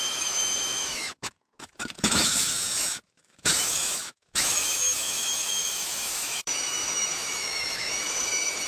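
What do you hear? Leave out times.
Hand-held electric drill with a core bit cutting into a stone wall: a steady high whine over a grinding rasp.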